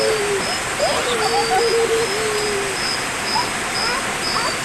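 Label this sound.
insect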